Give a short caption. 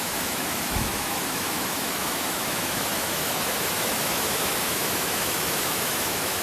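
Waterfall rushing steadily, a constant dense hiss of falling water.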